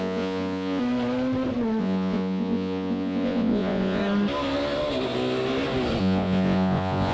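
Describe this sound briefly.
Rally car engines revving hard, one car after another, the pitch climbing and dropping again and again as they brake, change gear and accelerate through bends. The first is a Renault Twingo rally car taking a hairpin.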